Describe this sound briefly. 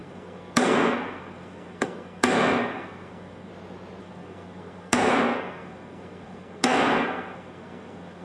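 Hammer blows on a metal punch driving a wedge deeper into the handle of a brass sledgehammer.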